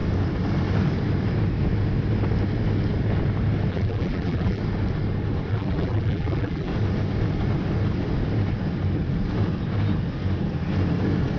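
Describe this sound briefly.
Snowmobile engine running steadily under way, heard up close from the sled itself, its note shifting slightly with the throttle.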